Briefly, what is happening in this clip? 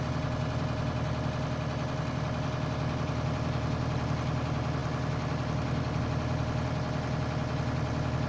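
Pump set running: a steady, loud machine hum with a constant mid-pitched tone over it.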